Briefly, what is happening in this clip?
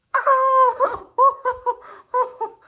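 A person's voice crying out.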